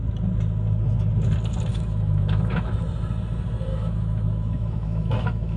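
Steady diesel engine hum of a JCB 3DX backhoe loader at work, with short crunching bursts of soil as its bucket tips earth into a tractor trolley and then bites back into the dirt heap, about a second and a half, two and a half and five seconds in.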